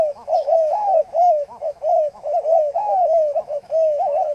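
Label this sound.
dove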